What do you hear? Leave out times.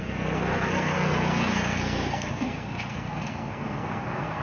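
Road traffic going past.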